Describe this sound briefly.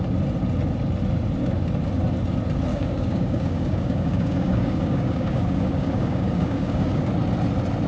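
Rice combine harvesters' diesel engines running steadily under load.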